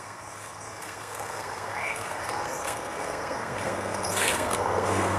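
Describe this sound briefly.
Insects buzzing steadily.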